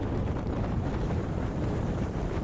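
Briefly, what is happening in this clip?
Wind rushing over the microphone of a motorcycle riding at highway speed, with the bike's engine and road noise underneath.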